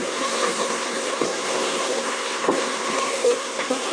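Chicken pieces and ginger-garlic paste frying in hot ghee in a stainless steel pot, a steady sizzle as they are stirred, with a few faint knocks of the spoon against the pot.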